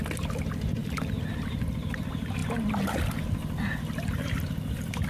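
Light sloshing and small splashes as a stick is pushed through shallow muddy water and reeds, over a steady low rumble.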